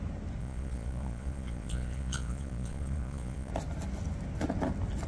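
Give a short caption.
Close-up mouth sounds of a person chewing and eating Burger King French fries, with scattered soft clicks and smacks over a low steady hum.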